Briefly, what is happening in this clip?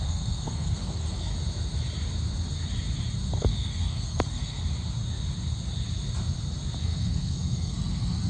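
Dusk insect chorus: steady high-pitched trilling, over a low background rumble.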